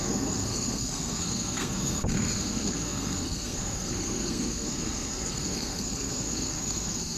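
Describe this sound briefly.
Steady high, evenly pulsing insect chirring, like crickets, throughout. Over it come a few sharp knocks and taps.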